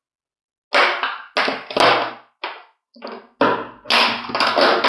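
Thin plastic of a 5-litre PET water bottle crackling and popping as a utility knife blade is pressed into it. After a second of silence come irregular short sharp crackles, closer together in the last second or so.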